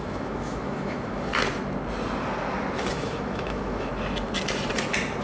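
Paper user manual being opened and its pages thumbed through: faint crisp rustles and ticks of paper, one sharper snap near one and a half seconds in and a few more close together near the end.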